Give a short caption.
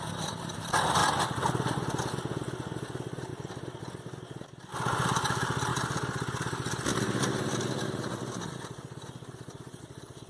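Walk-behind tractor engine running steadily.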